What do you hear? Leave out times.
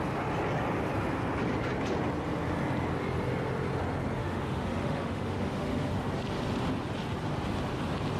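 Loud, steady road traffic: cars and trucks going by, with a low engine hum under the rush of tyre and engine noise.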